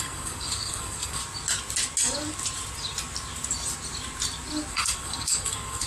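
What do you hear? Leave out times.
Eating at the table: short sharp clicks of a spoon against a ceramic bowl and tongs in a metal tray, with chewing, scattered irregularly.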